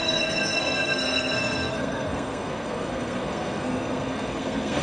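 Tram wheels squealing on curved track: a high, steady whine of several tones for about two seconds that then stops, over the rumble of the tram rolling on the rails. A short knock comes near the end.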